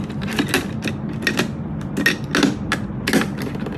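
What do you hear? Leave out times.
Light clicks and taps of small screws being undone and a metal M.2 heatsink cover being handled on a motherboard.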